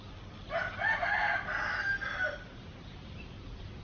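A rooster crowing once, a single call of about two seconds starting just under a second in.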